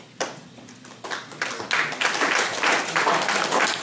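Audience applause: a couple of single claps at first, building into full, dense clapping from about two seconds in.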